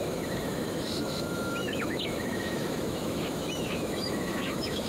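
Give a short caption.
Steady rushing of a flowing river, with scattered short songbird chirps and brief whistles over it throughout.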